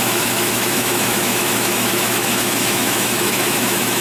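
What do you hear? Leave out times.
Dispenser-napkin folding machine running with a steady hum.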